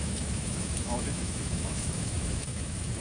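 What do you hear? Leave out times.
Heavy rain pouring steadily during a thunderstorm, under a continuous low rumble of thunder.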